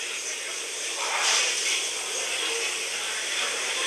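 Steady hiss of a mission-control audio feed between voice callouts, swelling briefly about one and a half seconds in.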